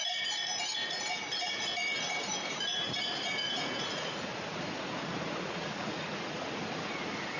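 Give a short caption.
Many cowbells on a herd of cows clanking and ringing together in a dense, overlapping jangle.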